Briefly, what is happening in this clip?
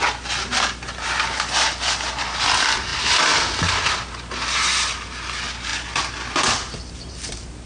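Dry linguine snapped in half by the handful and dropped into a stainless steel Instant Pot inner pot.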